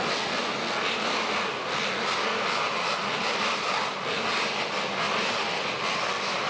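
A full gate of 450cc motocross bikes running together at the starting line before the gate drops, a loud, steady wall of engine noise in which no single bike stands out.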